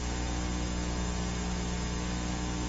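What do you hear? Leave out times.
Steady electrical mains hum with its harmonics over a layer of hiss.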